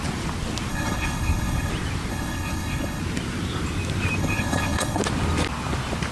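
Wind rumbling on the microphone, with faint high chirps. About five seconds in comes one sharp slap of a football being thrown, with a few lighter knocks of cleated footsteps around it.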